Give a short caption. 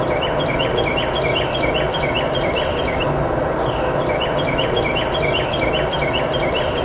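Several small birds chirping and calling.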